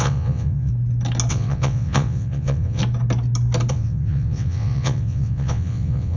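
Metal wrenches clicking and clinking on the nut and bolt of a golf car motor controller's terminal as the nut is worked off, in irregular sharp clicks. A steady low hum runs underneath.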